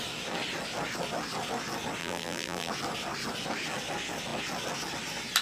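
Small handheld gas torch running with a steady hiss as it is played over wet acrylic paint to raise cells; the hiss stops with a sharp click near the end.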